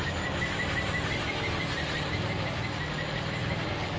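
Scania truck's diesel engine idling steadily.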